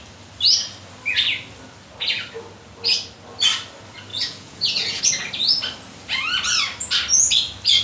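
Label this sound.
cardinal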